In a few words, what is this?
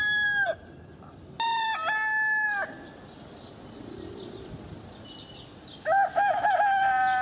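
rooster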